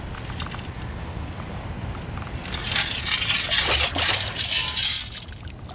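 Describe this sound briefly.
Water pouring and sloshing out of a metal sand scoop as it is shaken and sifted in shallow water, in several rushes.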